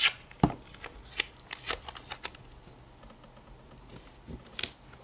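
Adhesive tape crinkling and rustling as fingers fold and press it around a watch's caseback, with scattered small clicks and taps. The loudest crinkle comes right at the start, with another cluster of rustles near the end.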